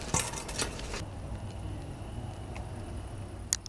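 Light irregular clicks and crackles from a wire grill basket of grilled sausages. About a second in they give way to a quieter steady hum, with a couple of clicks near the end.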